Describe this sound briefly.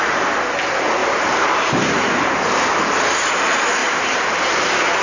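Steady, loud rushing noise of an indoor ice rink during hockey drills.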